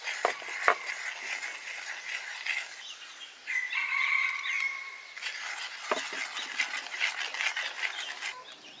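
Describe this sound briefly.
Short bird calls over outdoor background.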